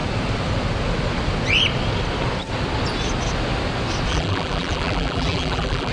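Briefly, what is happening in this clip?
Waterfall rushing steadily down a rocky gorge.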